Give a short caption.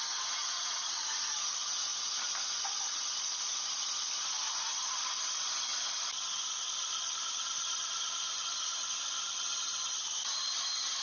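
Band saw running and cutting through a pine board: a steady high whine with a hiss of the blade in the wood.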